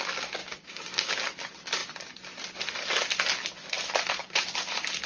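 Crinkling and rustling of a small kraft-paper card box being handled, with many irregular crackles as fingers pick at its taped top flap.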